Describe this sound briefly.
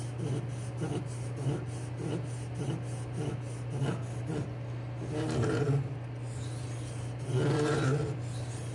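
A D2 steel knife blade, clamped in a DMT Aligner guide, is drawn across a King K80 whetstone in rasping sharpening strokes.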